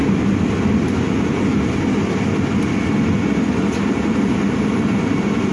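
Ursus CS12E battery-electric city bus driving along, heard from inside the cabin: a steady low rumble of tyres and road.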